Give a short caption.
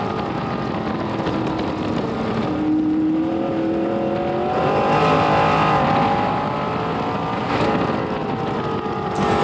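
1966 Corvette race car's V8 engine heard from inside the open cockpit at racing speed, its note repeatedly climbing in pitch under acceleration and dropping sharply on lifts and gear changes.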